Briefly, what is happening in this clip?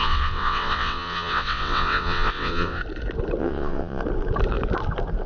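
Shallow seawater heard through an underwater camera: muffled gurgling and sloshing as the surge moves over the reef, with a low rumble.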